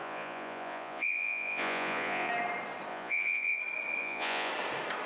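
A signal whistle gives three steady blasts: a short one about a second in, a longer one of about a second near the middle, and a short one at the end. This is the kind of whistle used to signal an overhead crane as it positions a lifting block. Between the blasts, the workshop gives a steady noise.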